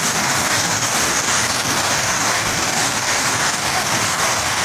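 Fast, turbulent floodwater rushing, a steady, unbroken noise of churning water.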